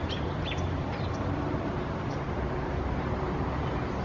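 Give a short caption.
Outdoor ambience by the water.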